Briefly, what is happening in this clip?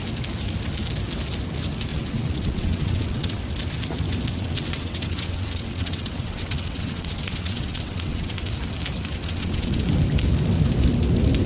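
Heavy rain pouring onto pavement and a wet street, a steady hiss with a dense crackling patter of drops.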